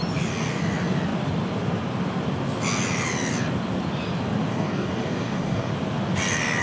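Gull giving harsh, slightly falling calls, three clear ones spaced a few seconds apart and a fainter one between, over a steady low background rumble.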